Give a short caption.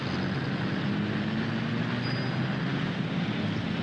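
Busy street ambience of many overlapping voices chattering.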